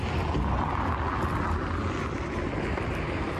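Strong wind buffeting the handheld camera's microphone, a steady, loud rumbling roar.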